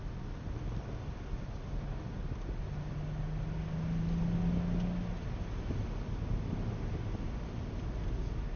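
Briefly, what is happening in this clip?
Car driving along a country road, heard from inside the cabin: steady engine and tyre road noise.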